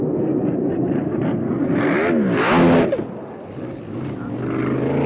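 Racing drag boat engines at full throttle, their pitch bending up and down and peaking in a loud rush about two and a half seconds in, then dropping off suddenly as the boat crashes. A steadier engine drone comes back near the end.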